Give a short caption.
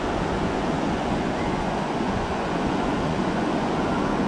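Ocean surf washing steadily onto a sandy beach, with wind rumbling on the microphone.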